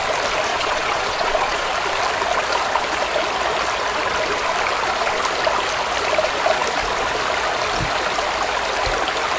Soundscapes > Nature
Bachlauf Sound 3
Ein Bachlauf in Mecklemburgvorpommern Deutschland. Aufgenommen mit Tascam. A stream in Mecklenburg-Western Pomerania, Germany. Recorded with Tascam.
river, water, flowing, stream, flow